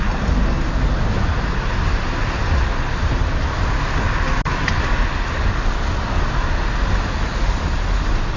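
City street traffic noise: a steady hiss with a low rumble. The sound drops out for a moment about halfway through.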